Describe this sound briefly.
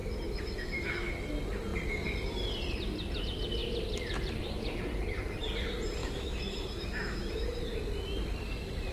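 Many birds calling over one another in a continuous chorus of short, downward-sweeping calls and chatter, with a low steady hum beneath.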